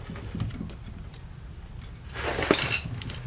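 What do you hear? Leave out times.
Scattered clicks, knocks and scrapes of hands handling a washing machine's plastic water pump and its metal hose clamps.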